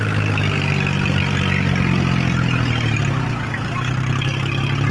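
Tractor diesel engine running steadily under load, heard up close from the driver's seat while pulling an implement through soft soil; the engine note sags slightly about three and a half seconds in, then steadies.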